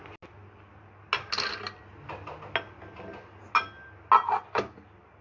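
Almonds and cashews tipped from a glass bowl into a steel mixer-grinder jar, with a series of sharp clinks and knocks of glass and metal. The loudest knocks come about four to four and a half seconds in.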